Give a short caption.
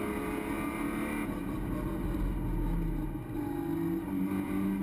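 Race car's engine heard from inside the stripped cockpit, revving up through the gears and falling back several times for shifts and braking into corners, over loud wind and road noise.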